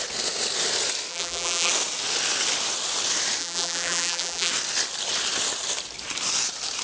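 Dry fallen leaves rustling and crunching as they are scraped away by hand from the base of a shrub, in an irregular, continuous crackle.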